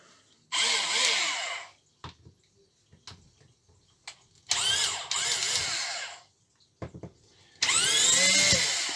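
Cordless drill-driver backing out housing screws from a hammer drill: four short runs of about two seconds each, the motor's pitch rising and falling in each run.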